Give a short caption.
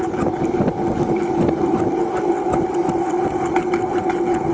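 A recumbent trike rolling along a paved path: a steady mechanical whir from its drivetrain with a constant two-tone hum, over tyre and wind noise.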